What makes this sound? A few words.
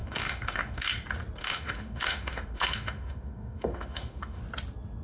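ratcheting screwdriver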